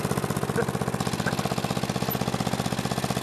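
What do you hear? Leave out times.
Snapper rear-engine riding mower's small single-cylinder engine running steadily with a rapid, hard-edged beat.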